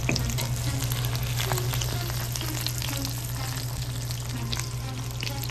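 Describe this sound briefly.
Egg-battered chicken cutlets frying in hot vegetable oil in a cast-iron skillet: a steady sizzle with a constant patter of small crackles and pops.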